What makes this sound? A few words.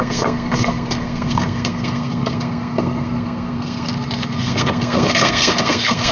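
backdrop sheet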